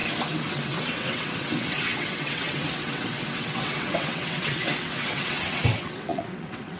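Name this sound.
water tap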